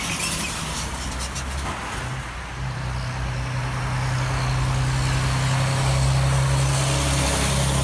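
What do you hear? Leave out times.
Heavy diesel vehicles passing on a highway one after another, a large farm tractor and trucks among them, with tyre noise. Each engine's steady low drone rises and fades as it goes by.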